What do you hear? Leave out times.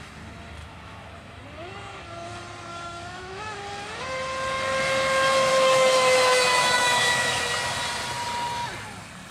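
Joysway Invincible Razor RC speedboat running fast on six-cell power: a high-pitched electric motor whine with a hiss of spray.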